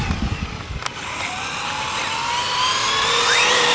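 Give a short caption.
Radio-controlled cars running hard: their motors whine in repeated sweeps, the pitch rising and falling as they accelerate, slow and pass, over a steady low rumble.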